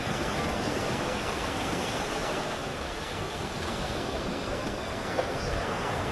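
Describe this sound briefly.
Small waves washing steadily onto a rocky shore of coral stones.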